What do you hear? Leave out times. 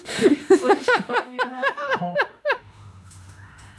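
A baby laughing.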